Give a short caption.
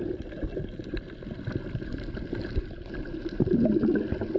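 Underwater sea sound picked up by a submerged camera: muffled sloshing and gurgling of water.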